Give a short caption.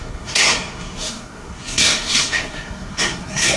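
Steel bandsaw blade being handled onto the upper and lower wheels of a 14-inch bandsaw.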